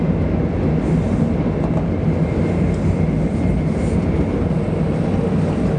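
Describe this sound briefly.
Running noise of a 500 series Shinkansen at speed, heard inside the carriage.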